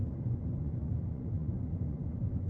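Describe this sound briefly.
Steady cabin noise inside an Airbus A380's upper deck in flight: a deep, even drone of engines and airflow with a faint steady whine above it.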